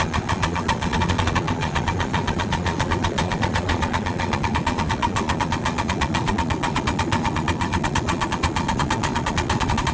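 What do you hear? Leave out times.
Ride-on scale Pacific-type steam locomotive running steadily along the track, giving a rapid, even beat.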